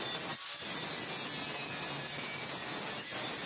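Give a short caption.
Power grinder cutting into a steel machete blade.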